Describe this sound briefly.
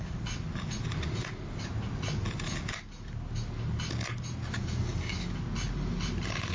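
Knife whittling wood: irregular sharp cuts and scrapes as shavings come off.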